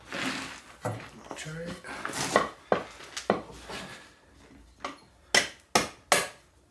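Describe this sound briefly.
Roughing out a wooden axe handle blank.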